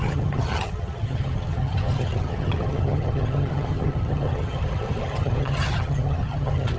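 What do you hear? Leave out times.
Fishing boat's engine running with a steady low hum, overlaid by a few short scrapes and clatters as a plastic scoop sweeps the catch across the deck.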